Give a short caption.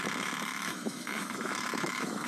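Small 49cc two-stroke pocket-bike engine of a homemade RC buggy running under load as it drives over dirt.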